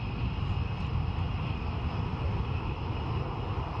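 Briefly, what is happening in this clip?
Panavia Tornado jets' twin RB199 turbofans: a steady, loud jet roar from an afterburning take-off run.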